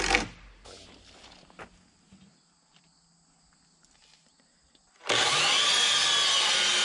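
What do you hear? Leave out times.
Power drill running in three short bursts, fastening a trim board to a wooden frame.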